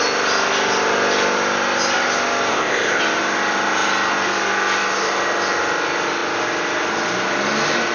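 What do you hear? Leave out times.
Car repair workshop noise.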